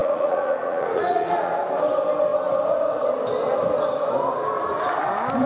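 Sound of an indoor basketball game heard from the stands: a basketball bouncing on the hardwood court under a continuous hubbub of spectators' voices, some calls held for a second or more, with a few sharp knocks near the end.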